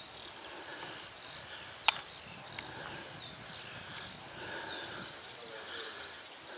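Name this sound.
cricket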